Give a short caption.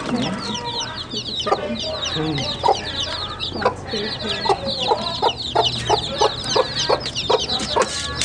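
A brood of chicks peeping in a constant run of short, high, falling chirps, with a mother hen clucking lower among them.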